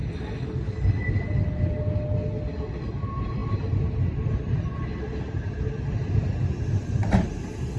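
Nishitetsu 3000 series electric train standing at the platform, its onboard equipment giving a steady low hum while its passenger doors close. A short sharp sound comes about seven seconds in.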